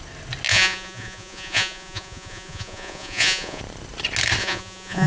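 A small plastic ink pad case being handled on a table: about five sharp, separate plastic clicks and taps, spaced a second or so apart. A brief murmur of voice comes just before the end.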